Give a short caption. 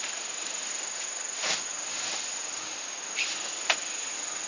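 Steady high-pitched insect chirring, with a scattering of sharp knocks and clicks on top.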